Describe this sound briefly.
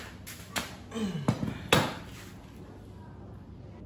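Metal knocks and clanks on a tiled floor.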